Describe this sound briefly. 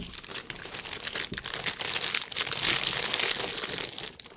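Plastic chip bag crinkling and rustling as it is handled and shaken.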